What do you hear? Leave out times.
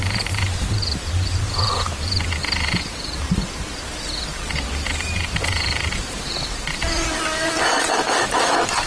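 Repeated short, high-pitched pulsed chirps of small wild creatures, frog- or insect-like.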